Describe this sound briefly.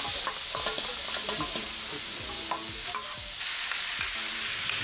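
Marinated shrimp sizzling as they are tipped into a hot stainless-steel pan, with a metal spoon scraping and clinking against the steel mixing bowl again and again.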